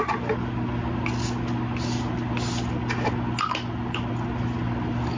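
Makeup setting spray misted from a pump bottle: a few quick hissing sprays about two seconds in, with a steady low hum underneath.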